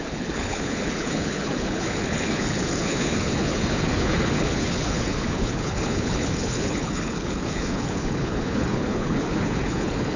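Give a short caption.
Ocean surf breaking and washing up the shore in a steady rush, with wind rumbling on the microphone.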